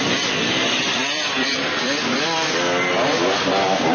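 Dirt-bike engines revving as the riders come along the trail, their pitch rising and falling over and over with the throttle.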